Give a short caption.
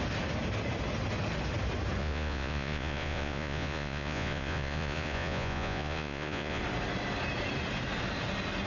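Intermodal freight cars carrying truck trailers rolling past, their wheels running steadily on the rails.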